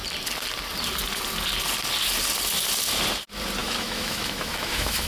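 Outdoor ambience: a low wind rumble with scattered crackles and ticks, and a hiss that swells about two to three seconds in. The sound drops out for an instant about three and a half seconds in.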